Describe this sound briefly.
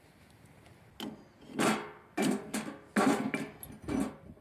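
Freshly cast aluminum dog bones clinking and knocking as they are handled: about a dozen irregular metallic strikes.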